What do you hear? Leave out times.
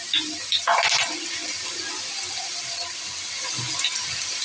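Samosas deep-frying in hot oil.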